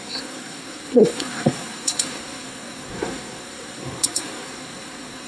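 Computer mouse button clicked twice, about two seconds apart, each click a quick press-and-release pair. Shortly after a spoken 'yep' comes one low knock.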